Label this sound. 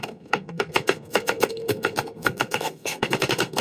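kitchen knife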